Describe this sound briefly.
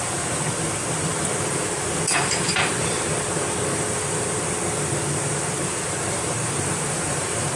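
Butter sizzling gently under pav buns toasting in a non-stick pan on low heat.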